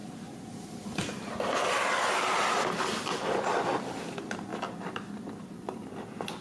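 Plastic blind-bag pouch crinkling as it is picked up and handled: a sharp click about half a second in, a loud rustle for about a second, then lighter crinkles and taps.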